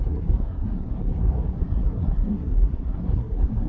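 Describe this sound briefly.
Steady low rumble of a car driving along a city road: tyre and engine noise.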